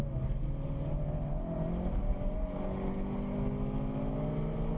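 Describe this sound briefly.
Sports car engine heard from the moving car, pulling up through the gears: its note repeatedly climbs in pitch and drops back at each shift, over steady road rumble.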